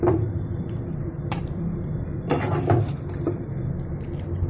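A metal serving spoon scraping and knocking against a cooking pan and a plate as cooked chicken curry is spooned out, in a few scattered clinks and scrapes, the busiest stretch between about two and a half and three and a half seconds in, over a faint steady hum.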